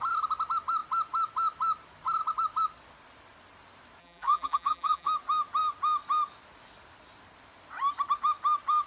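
Zebra doves (perkutut) calling in three quick phrases of rapid, evenly repeated cooing notes, about five or six a second, with pauses of a second or two between them. A faint steady wash of flowing stream water lies underneath.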